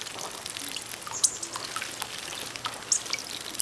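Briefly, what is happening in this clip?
A flock of small birds calling with many short, high chirps while they bathe, with water splashing and wings fluttering in a stone birdbath.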